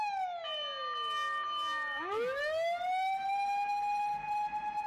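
Japanese fire engine siren wailing: the tone slides steadily down for about two seconds, then swoops back up and holds high.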